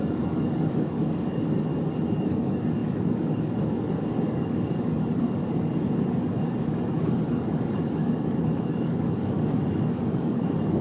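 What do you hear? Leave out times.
Airbus A321's jet engines at takeoff thrust during the takeoff roll, heard from a cabin window seat: a loud, steady rush and rumble with a faint high whine over it.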